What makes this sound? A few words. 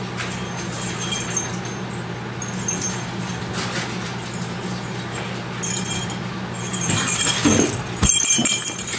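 dog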